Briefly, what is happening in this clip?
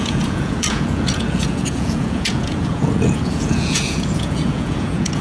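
Plastic parts of a Transformers Optimus Prime action figure clicking and rattling as they are moved during transformation.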